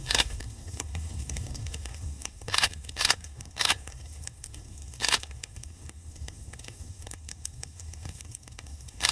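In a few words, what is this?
rustling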